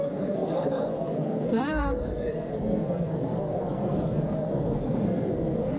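Voices echoing in a large sports hall: steady overlapping chatter, with one loud call about two seconds in.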